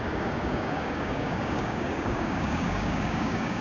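Toyota Alphard minivan driving past close by: a steady sound of engine and tyres on the road.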